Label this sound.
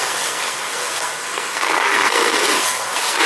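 zipper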